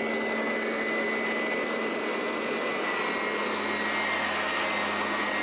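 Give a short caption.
Sanitaire SC899 commercial upright vacuum cleaner running steadily: a loud rush of air from the suction fan with a steady high whine and a low hum.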